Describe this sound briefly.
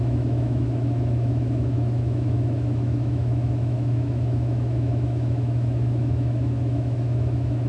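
A steady low hum that does not change.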